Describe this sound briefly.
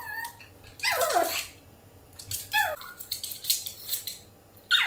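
Small poodle-type dog whining in several short cries that fall in pitch.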